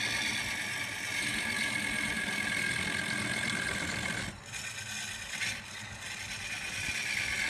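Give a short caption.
Wood lathe running with a gouge cutting into the spinning wood: a loud rasping hiss of shavings over the steady hum of the lathe.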